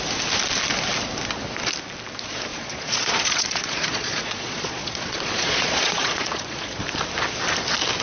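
Dry leaves, twigs and undergrowth rustling and crackling in irregular bursts as someone pushes through jungle brush, with the loudest stretch near the end.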